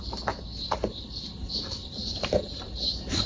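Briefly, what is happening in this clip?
A dog eating noodles: irregular chewing and lip-smacking, a scatter of short sharp clicks and smacks.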